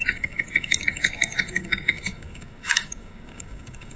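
Computer keyboard keys tapped in a quick, even run, about six a second for a couple of seconds, as the cursor is stepped up line by line through a text file; then one louder keystroke near the end.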